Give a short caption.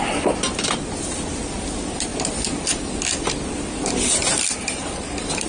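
Scattered light clicks and metallic clatter as the sheet-metal chassis and cover of a Lenovo ThinkCentre M73z all-in-one PC are handled and fitted back together.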